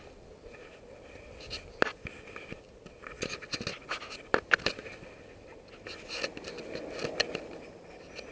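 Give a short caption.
Scratching and irregular sharp clicks of an action camera rubbing and knocking in its custom frame, the frame's lid half open, over a faint steady outdoor background.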